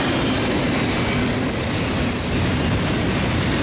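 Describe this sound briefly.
Double-stack intermodal train of container-laden well cars rolling past at close range: a steady rumble and clatter of steel wheels on the rails.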